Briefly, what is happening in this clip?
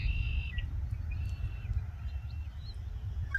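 Yellow-headed blackbird calling.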